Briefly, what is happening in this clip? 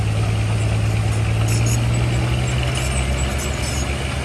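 Diesel engine of a Mitsubishi BD2G crawler bulldozer running.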